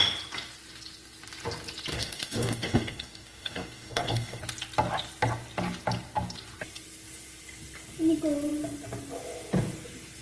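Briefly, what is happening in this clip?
Cashew nuts and raisins frying in oil in a metal pan, stirred with a wooden spatula.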